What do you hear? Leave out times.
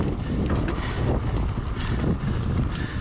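Wind buffeting the action camera's microphone while a Marin Alpine Trail XR mountain bike rides fast along a dirt singletrack, a steady low rumble. Tyres run on the dirt and the bike's chain and frame rattle in scattered clicks throughout.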